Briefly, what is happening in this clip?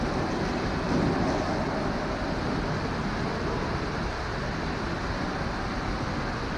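Steady rushing noise of an indoor tennis hall, with a few faint knocks of a tennis ball being struck during a rally.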